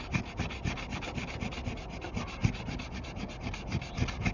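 Sandpaper rubbed back and forth over a small steel part of dismantled Felco secateurs, in quick, even scraping strokes, several a second, cleaning the dirt off the metal.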